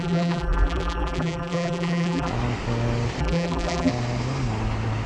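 A man's low wordless humming in short phrases, each held on a steady low pitch with brief slides between notes.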